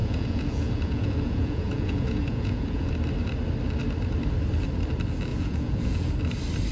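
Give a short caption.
Steady rumble of a train in motion, heard from aboard a diesel rail motor as a container freight train passes alongside.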